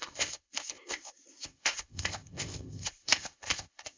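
A deck of Angel Answers oracle cards being shuffled by hand: cards slap against each other in a run of sharp clicks, about three to four a second, with low rubbing and handling sounds between them.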